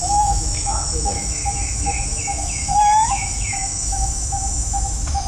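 Forest ambience: a steady high-pitched insect drone, with a bird giving a quick run of about eight short descending notes and a louder short rising call about three seconds in.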